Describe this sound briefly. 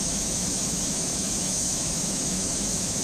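Steady hiss of three compressed-air spray guns atomizing paint on an automatic reciprocating spray-painting machine, over a steady low hum of the machine.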